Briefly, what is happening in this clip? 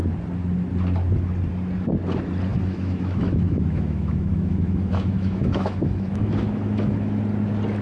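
A boat engine drones steadily at a low pitch, with wind buffeting the microphone and water slapping.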